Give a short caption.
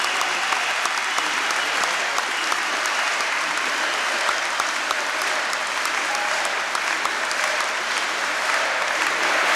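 A large audience applauding steadily.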